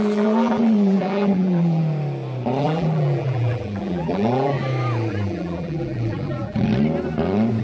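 Engine of a Toyota MR2 Spyder revved over and over, its pitch climbing and dropping about every second and a half.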